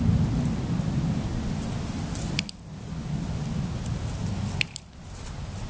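Wind buffeting the microphone, a loud, uneven low rumble. Two short sharp clicks cut through it, about two and a half seconds in and again about two seconds later.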